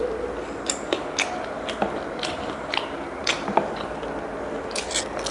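Person biting and chewing crispy homemade deep-fried chicken, the battered coating crunching in sharp crackles, with a quick run of crackles near the end.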